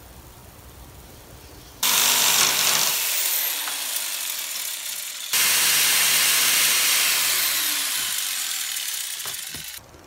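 Cordless drill working into pine timber battens. It whirs in two long runs starting about two seconds in and again a few seconds later, each starting abruptly, fading gradually, with its pitch slowly falling.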